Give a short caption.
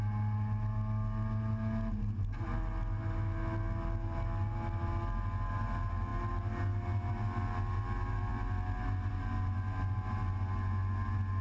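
Race car engine heard from inside the open cockpit at racing speed, its pitch climbing steadily under acceleration.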